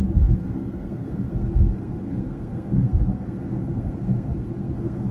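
Low, steady rumble of a car driving, heard from inside the cabin: engine and road noise with a faint hum, broken by a few dull low thumps.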